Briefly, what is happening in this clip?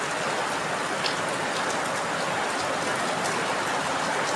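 Steady heavy rain falling: a dense, even hiss with scattered small drop ticks.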